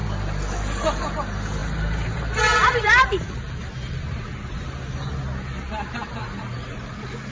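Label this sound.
car horn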